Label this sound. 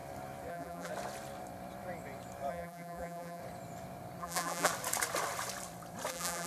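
engine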